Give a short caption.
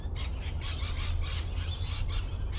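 Wild birds in eucalypt bushland calling together.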